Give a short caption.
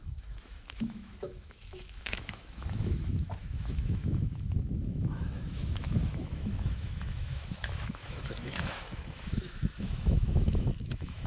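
Nylon monofilament gill net rustling and crackling, with small knocks and clicks, as hands pull it apart to free a netted fish.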